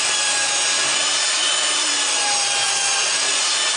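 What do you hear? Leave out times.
Ryobi table saw running and ripping boards, its motor whine sagging and recovering again and again as the blade takes the load. The tone shifts abruptly a few times.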